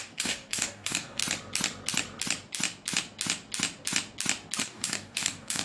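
Pneumatic shockwave therapy handpiece firing against the shoulder: a steady train of sharp clicking shots, about five a second.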